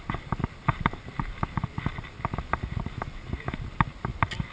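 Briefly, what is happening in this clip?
A horse being ridden on a dirt racetrack, heard from a rider's chest-mounted camera: a steady stream of irregular clicks, knocks and rustling from hooves, tack and the camera mount jostling.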